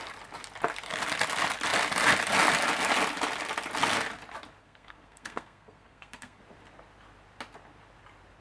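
Candy wrapper crinkling and rustling as it is opened, dense for about four seconds, then only a few faint clicks and rustles.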